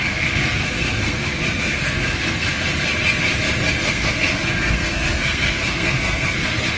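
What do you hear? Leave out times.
Twin WDP1 diesel locomotives chugging as the train pulls away.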